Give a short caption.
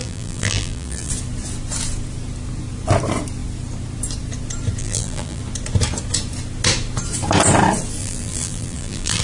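Light clicks and taps of a graphics-card cooler being handled on a foam mat: the plastic fan shroud and finned heatsink being pressed and turned by hand.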